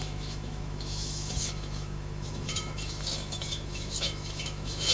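Hands handling a 25 cm hand-forged singing bowl, turning and gripping it: a series of soft brushing and scraping sounds of skin on the metal, with a faint ring from the bowl lingering underneath.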